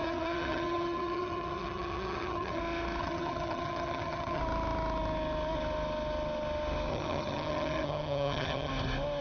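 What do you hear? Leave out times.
1000 cc Yamaha engine of a Formula Gloria single-seater race car at high revs, heard from the cockpit.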